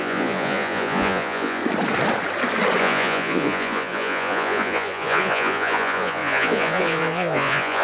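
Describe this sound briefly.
Shallow river water rushing and splashing around legs and a mosquito net being hauled through the current, with scattered sharper splashes.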